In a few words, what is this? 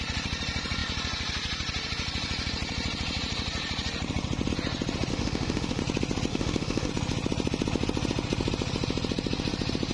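saw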